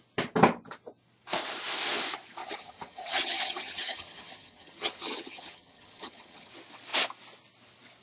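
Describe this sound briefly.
Plastic bag rustling and crinkling as hands rummage through it, in two longer stretches, with a few sharp clicks and knocks in between.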